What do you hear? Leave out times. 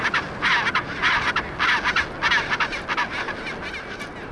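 Gentoo penguin braying call.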